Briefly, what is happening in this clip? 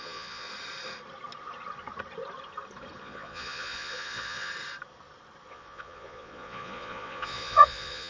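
Scuba diver breathing through a regulator underwater.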